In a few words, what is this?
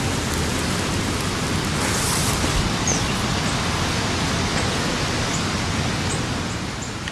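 outdoor ambience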